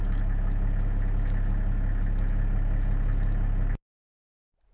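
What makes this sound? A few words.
parrot chick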